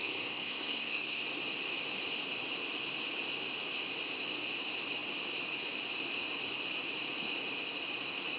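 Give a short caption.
Steady airflow hiss from a hot-air preheater blowing up from under a circuit board to reflow a connector's solder.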